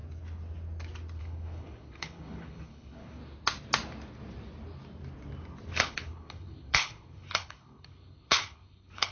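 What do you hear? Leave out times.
Plastic toy guns clicking as they are handled and worked.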